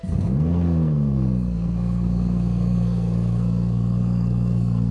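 Cold start of a 2021 Toyota Supra's B58 turbocharged inline-six through an RK titanium exhaust. The engine catches with a rev flare that rises and falls back within about two seconds, then settles into a steady fast cold idle.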